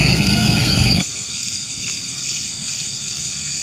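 Insects trilling steadily and birds chirping over a low rumble. About a second in, the sound cuts abruptly to a much quieter night chorus of insects alone, faint and steady.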